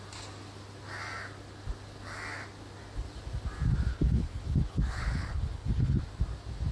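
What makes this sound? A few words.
bird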